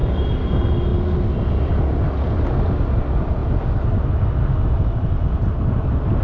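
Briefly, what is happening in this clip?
Steady low rumble of wind and road noise from a moving vehicle in street traffic.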